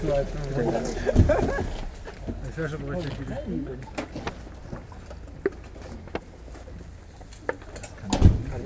Marktplatz, Manheim, Germany - Klimacamp infostand
info stand for the climate camp activities which take place here in the village Manheim August and September. Manheim is directly affected by the brown coal mining and will probably disappear around 2022. Interesting note: the chief of RWE power, the company who runs the energy and mining business in this area, grew up in this village.
(Sony PCM D50, DPA4060)